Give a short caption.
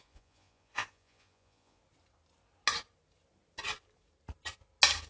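Metal spoon tapping and scraping against a plate while mixing fried green chillies, in scattered short clicks.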